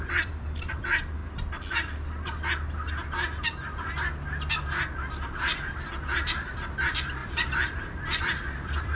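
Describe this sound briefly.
A flock of domestic fowl calling.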